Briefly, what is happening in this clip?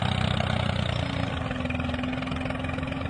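Tractor engine running steadily.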